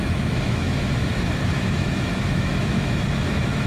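Steady low rumble with a faint hum, even throughout, with no distinct clicks or other events.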